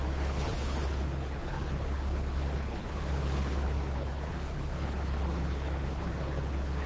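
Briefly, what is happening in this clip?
A passenger ferry's engines running under way with a steady low drone, under the rushing of the boat's wake and wind.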